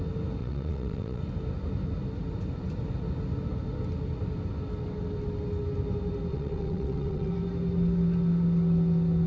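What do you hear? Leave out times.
Cabin noise of an Airbus A320-216 taxiing, heard from a seat over the wing: a steady rumble with the hum of its CFM56 engines at low taxi thrust, its tones drifting slowly in pitch.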